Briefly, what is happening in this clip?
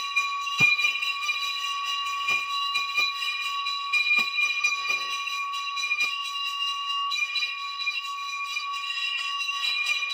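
Puja bell ringing continuously with an even, unbroken metallic ring, with scattered light knocks beneath it.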